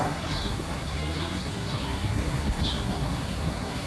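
Birds chirping in short, quick calls over a low, steady rumble from a distant diesel locomotive hauling a log train toward the station.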